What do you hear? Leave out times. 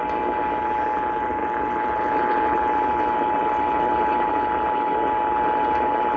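Emergency Alert System test broadcast on 760 AM played through a CL100 weather alert radio's speaker over AM static.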